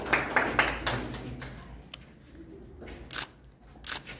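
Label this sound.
applause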